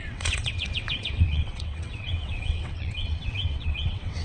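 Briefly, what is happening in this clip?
Songbirds chirping in the background.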